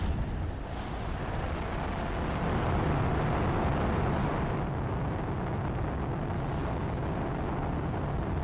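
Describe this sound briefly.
Rocket launch.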